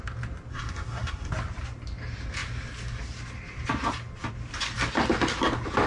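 Cardboard collector boxes being handled: soft rustling with light clicks, then a cluster of sharper taps and knocks about four seconds in, over a steady low hum.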